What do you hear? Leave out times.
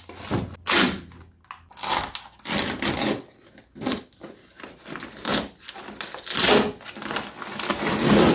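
Peel ply being ripped off cured fiberglass by hand: many short tearing pulls, irregularly spaced, with crinkling of the peeled cloth in between.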